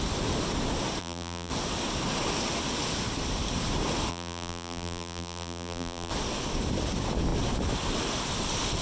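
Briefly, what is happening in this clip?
Pacific surf churning and washing over black basalt rocks: a steady rush of white water, with wind buffeting the microphone.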